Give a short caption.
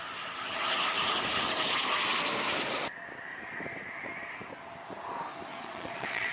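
Eurofighter Typhoon's twin EJ200 jet engines.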